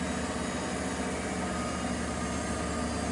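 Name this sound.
washing machine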